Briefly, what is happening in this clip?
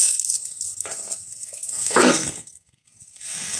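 Thin plastic crinkling and rustling as gloved hands handle the plastic-covered work surface, in irregular bursts.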